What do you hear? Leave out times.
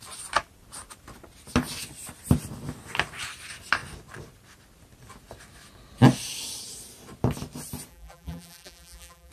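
A sheet of paper being folded and creased by hand on a table: scattered rustling and rubbing, with a few sharp snaps of the paper.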